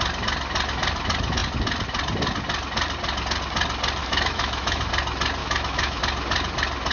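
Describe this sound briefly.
First-generation Dodge Ram's 5.9-litre Cummins inline-six turbodiesel idling low and steady with an even diesel clatter. It is still cold from a start at about −7 °F, cold enough that it wants to idle at about 400 rpm.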